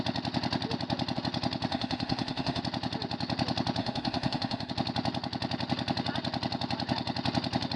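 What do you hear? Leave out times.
A 7.5 hp pump-set engine running steadily with a rapid, even firing beat. It drives the water pump that sends water down the hand-turned drill pipe while the borewell is bored.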